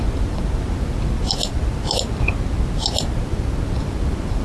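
Computer mouse clicking: three quick pairs of clicks, the first about one and a half seconds in, the last about three seconds in, faint over near silence.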